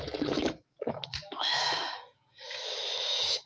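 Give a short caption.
Close-miked eating sounds: wet chewing of a steamed chicken momo in short, irregular bursts.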